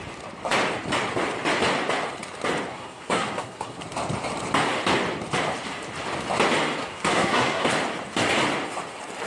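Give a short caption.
Heavy hailstorm.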